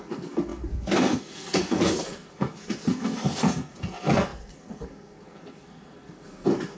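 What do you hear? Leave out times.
Hands handling a play-dough figure on a tabletop.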